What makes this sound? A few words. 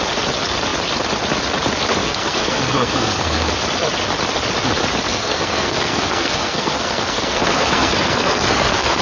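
rain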